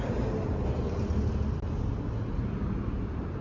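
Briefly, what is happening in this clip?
Road traffic noise on a city street.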